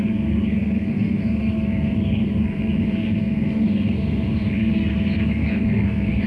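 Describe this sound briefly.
Many small birds chirping together, a busy scatter of short high calls, over a steady low hum.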